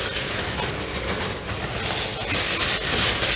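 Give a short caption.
Paper napkin crinkling and rustling, rubbed and crumpled between the hands close to the microphone.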